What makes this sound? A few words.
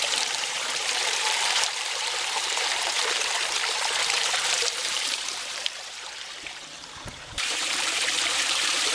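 waterfall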